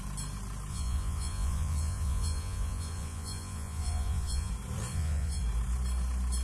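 Level crossing's classic electric bell striking about twice a second, over the low steady running of a car engine idling close by and cars driving across the crossing.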